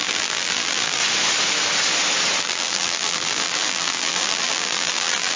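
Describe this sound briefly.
Steady rush of falling water, like a waterfall or water feature pouring into a pond.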